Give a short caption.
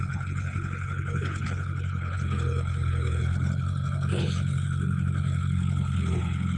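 Caterpillar E70B hydraulic excavator's diesel engine running steadily with a deep, even drone.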